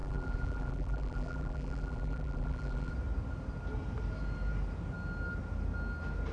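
Diesel locomotive of a commuter train running slowly with a low rumble, its bell ringing one steady note over and over at an even pace.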